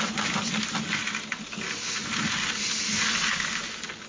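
Ground grain chick feed poured from a stainless steel bowl into a plastic bucket: a dense rattling hiss of grains landing, which thins to a trickle and fades out near the end.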